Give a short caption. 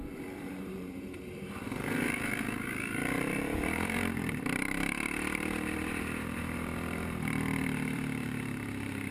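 A pack of sport motorcycles running together.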